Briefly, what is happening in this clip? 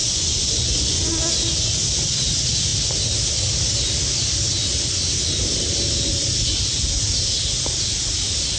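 Steady insect chorus, an even high hiss, over a faint, uneven low rumble from the distant C-17A Globemaster III's four turbofan engines as it climbs away.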